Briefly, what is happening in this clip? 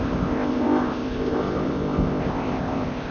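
A center-console catamaran running through the inlet under outboard power: a steady engine drone that sinks slightly in pitch as the boat goes by, over wind and water noise.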